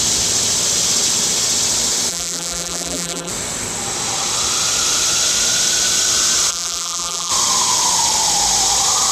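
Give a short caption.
Steady high hiss throughout.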